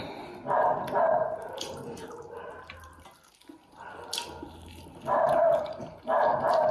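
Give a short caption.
Close eating sounds, chewing, lip-smacking and small clicks of fingers working rice and curry on plates.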